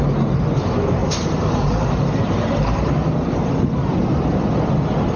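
City street traffic with a double-decker bus passing close, a steady low rumble, and a short sharp hiss about one and a half seconds in.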